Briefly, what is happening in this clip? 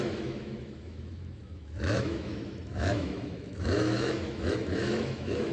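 Monster truck's supercharged V8 revving hard again and again during a freestyle run.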